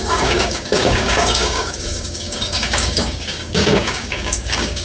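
Whole cumin seeds sizzling in hot oil, a light irregular crackle of small pops as the seeds fry until fragrant. Two louder knocks stand out, one right at the start and one nearly four seconds in.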